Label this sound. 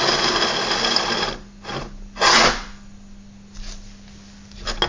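sandblaster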